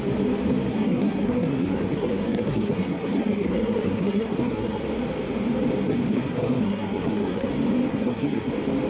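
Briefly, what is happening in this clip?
Steady low machine hum with a rumbling hiss, unchanging throughout.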